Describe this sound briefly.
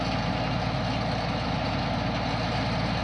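Heavy diesel engine of farm machinery running steadily at a constant speed, with no revving or change in pitch.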